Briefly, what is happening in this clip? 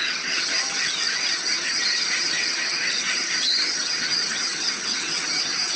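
Insects calling steadily: a continuous high-pitched trill typical of crickets.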